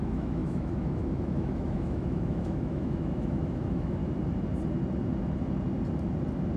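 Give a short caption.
Steady cabin noise of a Boeing 737-800 in flight: an even rumble of engines and airflow, heaviest in the low end.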